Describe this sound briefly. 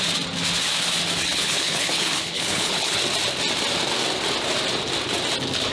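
Aluminium foil crinkling and crackling as it is folded and wrapped around a whole fish.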